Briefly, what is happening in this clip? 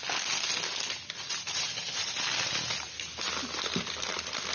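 Thin plastic packaging crinkling and rustling as it is handled: a plastic courier bag and a plastic detergent pouch being moved and crumpled.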